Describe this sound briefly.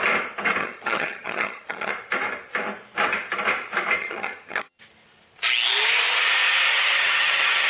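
Angle grinder spinning up and grinding a small steel part, a steady loud whine whose pitch wavers as the disc bears on the metal.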